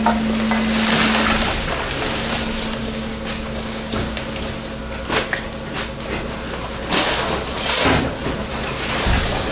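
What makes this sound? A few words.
garbage compactor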